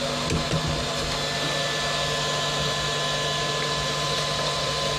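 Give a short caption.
Steady electrical hum with several faint steady tones underneath. A few light clicks of handling come through.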